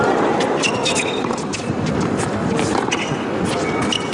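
A tennis rally on a hard court. Rackets strike the ball three times, about a second and a half apart, with short squeaks of shoes on the court and a steady low crowd hum underneath.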